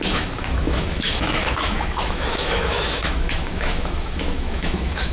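Close-up eating sounds: chewing and lip-smacking as rice with silkworms and egg is eaten by hand, heard as an irregular run of short clicks and smacks about two a second.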